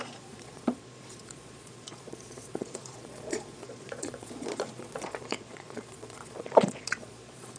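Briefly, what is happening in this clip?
Close-miked mouth sounds of a person biting and chewing soft chocolate roll cake: irregular moist chews and lip smacks with scattered sharper clicks.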